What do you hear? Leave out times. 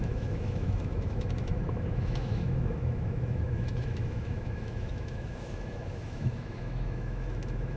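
Dodge Grand Caravan minivan driving slowly, heard from inside the cabin.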